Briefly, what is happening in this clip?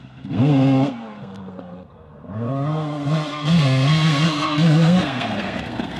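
2019 KTM 300 XC carbureted single-cylinder two-stroke dirt bike engine being ridden hard, revving up and dropping off again and again as the throttle is opened and shut. The pitch swoops up and down through loud surges, with quieter lulls between them.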